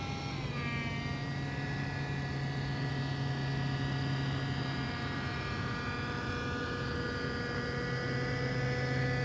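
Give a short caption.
Nitro-engined radio-controlled model helicopter, a Thunder Tiger 50-size, flying.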